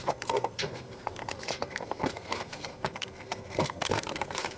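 Irregular clicks, taps and rustles from a handheld camera being handled and moved close to its microphone, over a faint steady hum.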